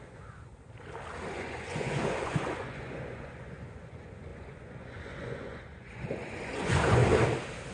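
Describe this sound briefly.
Small waves washing up onto a sandy beach close to the microphone: two swells of surf.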